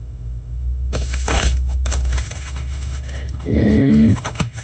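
Pokémon trading cards being handled at a desk: small clicks and rustles, with one sharp click about one and a half seconds in. A short voice-like sound comes near the end.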